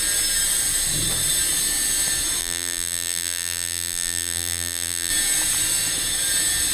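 Metal spoon scraping and stirring dry flour and semolina in a stainless steel bowl, a steady scraping rustle.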